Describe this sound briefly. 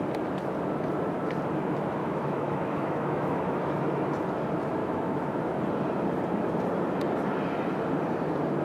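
Boeing 787-8 airliner on final approach, its Rolls-Royce Trent 1000 turbofan engines a steady hum and hiss that grows slowly louder as it nears touchdown.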